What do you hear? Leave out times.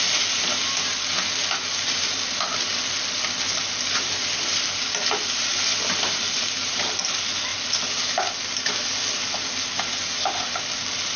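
Onion, carrot and potato chunks frying in a pot with a steady sizzle, stirred with a plastic spatula whose scrapes and knocks against the pot come as scattered clicks.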